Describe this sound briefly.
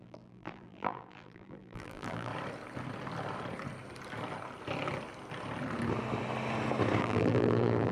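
A few clicks as the beaters are fitted into a Bosch electric hand mixer.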